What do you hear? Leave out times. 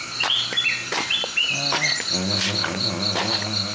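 Insects chirping in a steady, rapid pulse, with short bird chirps.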